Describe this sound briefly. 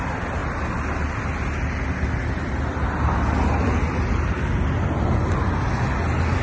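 Cars driving slowly past through shallow floodwater on the road, their tyres swishing through the water over a low engine and road rumble. The sound swells several times as each vehicle goes by.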